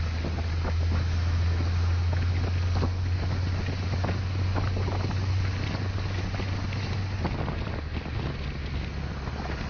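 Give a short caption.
Vehicle cabin drone from a dashcam while cruising on a highway.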